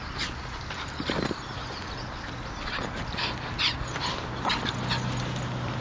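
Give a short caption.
A small Griffon Bruxellois dog making short sounds as it plays with a football, among scattered knocks and scuffs of paws and ball on bare earth.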